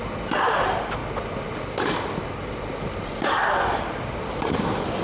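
Tennis rally on grass: racquet strings hit the ball five times, one shot every second and a half or so. Every other shot comes with a short, loud grunt from the player making it.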